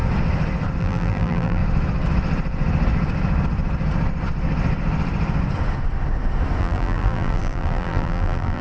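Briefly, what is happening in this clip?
Union Pacific diesel locomotives running as they approach and pass close by, a steady low engine rumble with wheels on rail.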